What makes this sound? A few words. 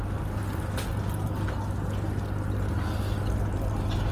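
room tone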